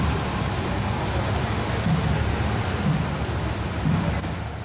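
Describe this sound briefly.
Police motorcycles riding slowly past: a steady low engine rumble.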